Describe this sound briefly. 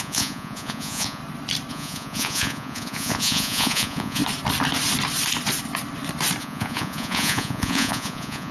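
A sheet of paper being folded and creased by hand: irregular rustling and sharp crackles of the paper, with longer swishes now and then.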